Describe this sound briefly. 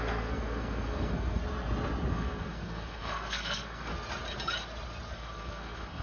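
Hydrostatic tractor engine running steadily at about 1650 RPM while pulling a 1st Products ND-60T MULTI-drill, with the drill rattling and clanking over rough ground.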